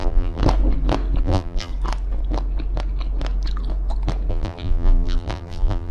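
Close-up crunching and chewing of hard frozen ice: rapid, irregular sharp crackles as it is bitten and broken between the teeth.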